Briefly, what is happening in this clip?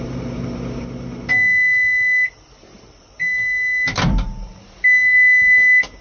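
A compact PLANT microwave oven in use: a few knocks of its door and short beeps from its keypad.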